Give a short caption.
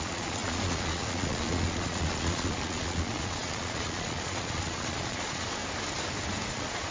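Steady rain falling.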